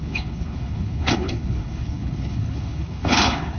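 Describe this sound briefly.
Sharp clicks and taps of metal parts being handled inside a rooftop electrical disconnect box, over a steady low outdoor rumble of traffic.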